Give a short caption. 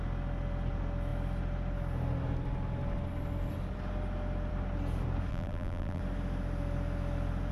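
Compact excavator's diesel engine running steadily at working speed while the arm and bucket dig, with a steady whine over the engine sound.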